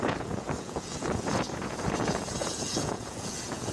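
Train carriage wheels rolling over the rails, heard through an open window: irregular knocks over rail joints above a steady rumble, with wind on the microphone. The knocks space out as the train slows into the platform.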